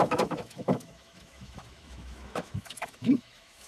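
Steel grill grate clanking and rattling as it is swung on its stand and set down over the charcoal, in a handful of sharp metal knocks.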